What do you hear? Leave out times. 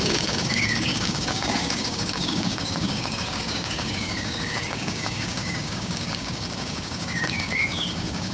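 Birds chirping in short calls, over a low background hiss and faint scattered ticks from a small Stuart ST oscillating model steam engine running on steam.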